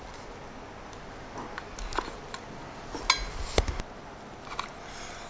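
Scattered light clicks and taps as pieces of garlic bread are set on a ceramic serving plate, with one louder knock about four seconds in.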